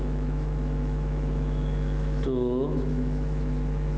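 A loud, steady hum made of several fixed low tones, with no change in level. A man says one word about two and a half seconds in.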